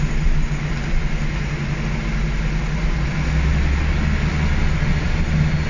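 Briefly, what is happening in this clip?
Scania L94UB single-decker bus running on the road, heard from inside the passenger saloon: a steady low rear-mounted diesel drone mixed with road and body rumble. It grows gradually louder through the stretch.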